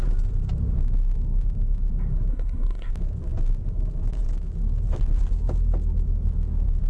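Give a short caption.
Low, steady rumble of a car driving slowly, heard inside the cabin of a manual-gearbox Hyundai Avante AD (Elantra): engine and tyre noise.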